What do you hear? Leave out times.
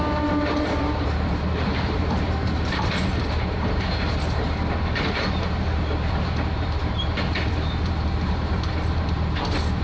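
Isumi Railway Type 350 diesel railcar on the move, heard from inside the car: a steady low diesel engine drone.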